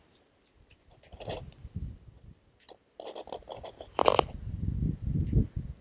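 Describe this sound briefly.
Footsteps crunching over dry ground and plant litter, irregular and fairly quiet.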